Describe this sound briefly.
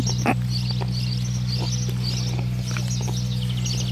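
Small birds chirping over and over above a steady low hum.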